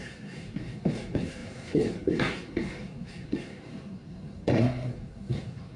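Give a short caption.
Light knocks and taps of a plastic mixing bowl against a wooden pastry board as crumbly shortcrust dough is turned out.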